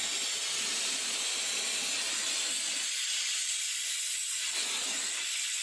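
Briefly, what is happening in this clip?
Gas torch flame hissing steadily as it melts a tubular lead-acid battery's plate lugs into their lead connecting strap.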